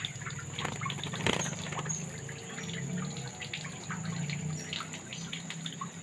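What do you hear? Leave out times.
Water splashing, sloshing and dripping in a plastic basin as a lory is dipped and washed with water from a garden hose, with scattered drips and a few sharp knocks.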